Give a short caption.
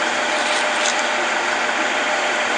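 JR East 189 series electric train standing at the platform, its onboard auxiliary equipment running with a steady hum and hiss.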